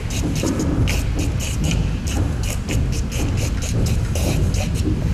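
Pen strokes scratching on drawing paper on an easel while a portrait is sketched: quick, irregular short strokes, several a second.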